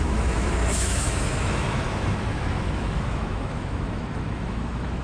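Steady road traffic rumble from passing vehicles, with a short sharp hiss about half a second in.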